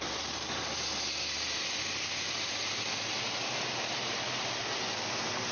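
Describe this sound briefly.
Steak sizzling in a smoking-hot cast-iron grill pan.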